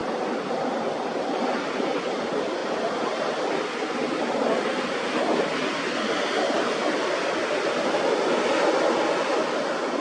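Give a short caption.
Ocean surf washing onto a beach: a steady rushing noise that swells and eases.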